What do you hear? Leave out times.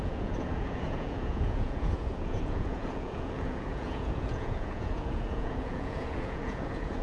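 Road traffic passing close by a moving bicycle, over a steady rush of wind and road noise.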